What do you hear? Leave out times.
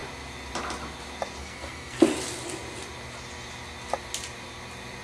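Light clicks and knocks of metal tongs gripping a crucible of molten aluminum and lifting it out of a small electric kiln.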